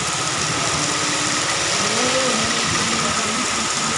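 Heavy rain falling steadily on a road and parked vehicles, with a motor vehicle engine running underneath.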